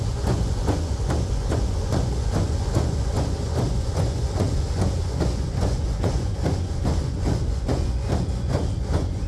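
Dhol-tasha ensemble playing: many dhol barrel drums give a heavy, continuous low rumble, struck in a steady beat of about three or four strokes a second, with tasha drums rattling high over it.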